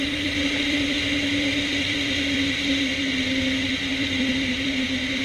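Steady wind rush from a hang glider in flight, heard through a camera mounted on the wing, with a constant low hum running through it.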